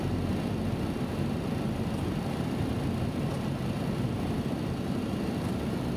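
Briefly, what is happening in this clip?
Boeing 737 cockpit noise on approach: a steady, even low rumble of airflow and engines.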